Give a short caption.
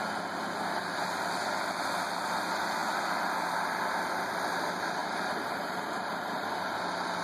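Ride-on power trowel's engine running steadily as its rotating blades finish a fresh concrete slab.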